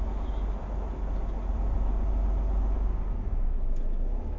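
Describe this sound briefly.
Semi-truck diesel engine running under throttle with a steady low rumble, as the empty tractor-trailer tries to pull forward uphill on ice and cannot get traction.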